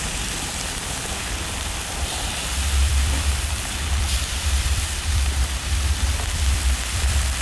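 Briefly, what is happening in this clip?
Liver pieces and red pepper strips sizzling on a hot iron sac griddle over wood embers, a steady frying hiss, with a low rumble coming and going underneath.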